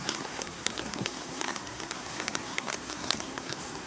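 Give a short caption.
Light rain pattering on leaves and ground: a steady hiss dotted with many irregular sharp drip ticks.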